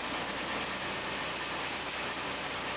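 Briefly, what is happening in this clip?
Small petrol engine running steadily, driving a homemade rice-threshing drum, with a loud rushing hiss as rice stalks are beaten and straw is thrown out.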